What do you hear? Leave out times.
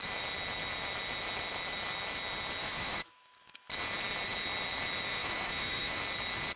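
Drill boring into a solid aluminium cylinder with mist coolant spraying: a loud, steady hiss with a high whine.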